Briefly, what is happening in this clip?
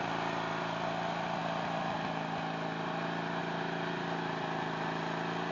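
Craftsman riding lawn mower's engine running steadily under load as the mower crawls over logs on a rough trail.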